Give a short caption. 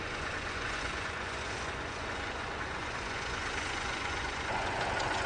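Vintage tractor engines running steadily while ploughing.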